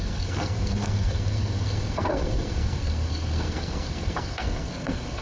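Scattered light knocks and clicks from hand work at a wooden overhead beam done from a stepladder, with a few more as the worker steps down the ladder near the end. Under them, a low outdoor rumble and a faint, regular high ticking.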